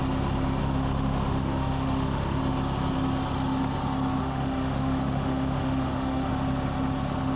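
Nissan Z Proto's twin-turbo V6 idling steadily, heard up close at the exhaust tip: an even, low engine tone with no revving.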